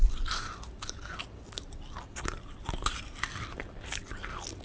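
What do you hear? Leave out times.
Crisp meringue cookies crunching as they are bitten and chewed for an ASMR recording.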